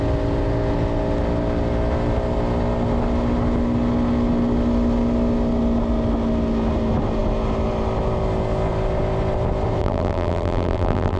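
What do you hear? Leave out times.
Yamaha XSR125's single-cylinder 125 cc four-stroke engine running under way at a fairly steady speed, its note holding with only slight rises and dips.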